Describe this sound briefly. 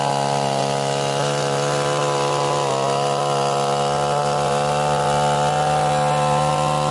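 Oxford 22-inch two-stroke petrol chainsaw.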